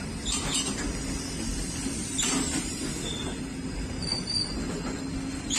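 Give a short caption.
Loaded open freight wagons rolling past at a steady speed: a continuous low rumble broken by sharp knocks and rattles from the wheels.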